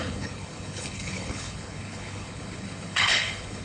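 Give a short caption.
Dishes and utensils being washed in a kitchen sink, clinking and clattering now and then.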